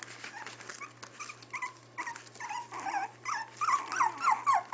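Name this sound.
puppy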